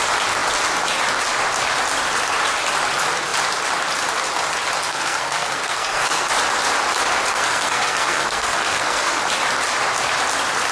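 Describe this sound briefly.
The final viola-and-piano chord fades into a brief hush.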